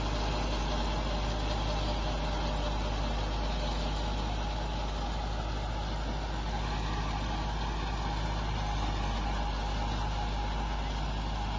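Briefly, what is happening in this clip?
Tractor's diesel engine running steadily under load as it pulls and drives a super seeder working the soil.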